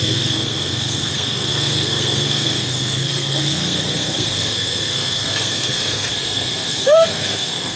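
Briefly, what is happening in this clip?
Steady insect chorus, a high-pitched drone. A few short rising animal squeaks cut through it.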